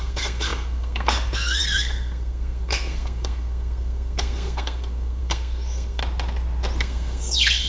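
Double-hung window sash being pushed open, squealing in its frame: a short wavering squeak about one and a half seconds in and a longer, louder wavering squeal starting near the end, with knocks and clicks from the sash in between. The squeal is loud enough to give away someone sneaking in.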